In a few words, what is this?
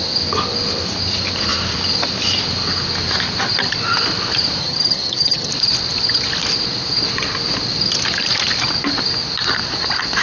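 flame jet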